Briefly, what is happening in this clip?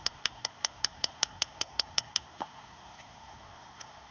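Knife blade scraping down a stick of resinous fatwood held upright on a stump.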